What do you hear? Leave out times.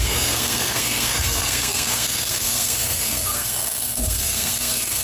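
Chopped onions, peppers and garlic sizzling steadily in a pan as browned beef cubes are added, with a few soft low thumps.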